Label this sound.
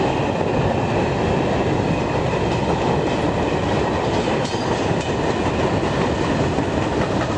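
freight train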